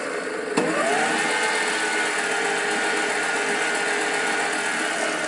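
MicroLux 7x16 mini lathe running with its chuck spinning: the whine of its brushless DC motor and belt and gear drivetrain. There is a click about a second in, after which the pitch dips, climbs and then sinks slowly, falling again near the end. The machine is well worn in, and its metal chip guard and chip pan have been replaced with laminated shelving panels, which the owner credits for its lower noise.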